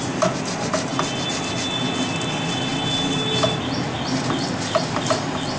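Boiled potato being rubbed over a round stainless-steel grater set on a plastic bowl, with a few light clicks and knocks of the metal grater.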